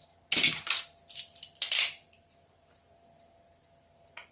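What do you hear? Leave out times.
Tools being handled on a workbench cutting mat: several short clatters and scrapes as a ruler is set aside and a snap-off craft knife is picked up.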